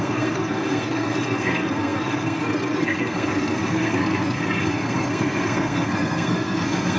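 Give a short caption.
Metal lathe taking a heavy roughing cut through the cast flange of a Volvo portal-axle stub axle: a steady metal-on-metal cutting noise over the running lathe.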